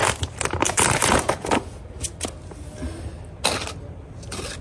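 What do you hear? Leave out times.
A food packet crinkling and rustling in the hands as it is handled and torn open.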